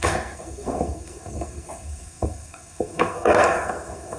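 Small clicks and scrapes of a screwdriver and wire at the plastic screw terminal block of an LED driver as the line wire is fastened: one sharp click just after the start, light scraping, then a quick cluster of clicks a little past three seconds in.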